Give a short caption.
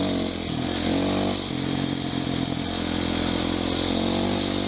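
Yamaha YZ450F single-cylinder four-stroke dirt bike engine under way, its pitch rising and falling as the throttle is rolled on and off through the gears.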